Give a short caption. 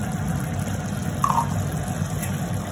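Steady low rumble of a gas stove under a pan of thick tomato and jaggery chutney simmering.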